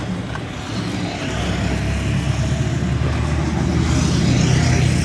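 A motor vehicle's engine running close by: a steady low hum that comes in about one and a half seconds in and grows louder.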